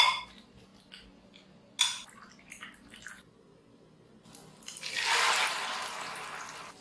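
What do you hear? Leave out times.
Two sharp ringing clinks of a utensil against a ceramic bowl, with small stirring clicks.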